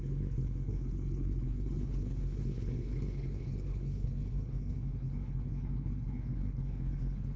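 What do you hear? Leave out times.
Kawasaki Ninja ZX-10R's inline-four engine idling steadily.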